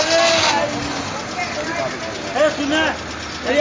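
Hyundai Accent car engine running at low speed as the car creeps forward, with people's voices calling out over it.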